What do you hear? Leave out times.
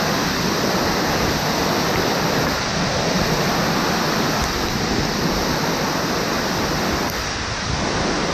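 Glacier-meltwater waterfall pouring down a rock face into a snow-and-ice gorge: a steady, even rush of falling water and spray.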